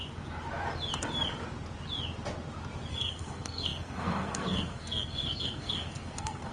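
A bird chirping faintly and repeatedly, short high chirps that fall in pitch, about two a second, with a few faint clicks among them.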